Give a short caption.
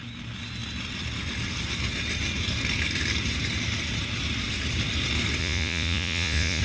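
A pack of winged 305 sprint cars running on a dirt oval, their V8 engines at high revs as the field streams past.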